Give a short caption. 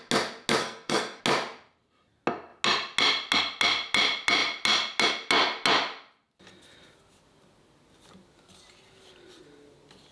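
A hammer knocking glued-up hardwood table-leg joints together: a few single taps.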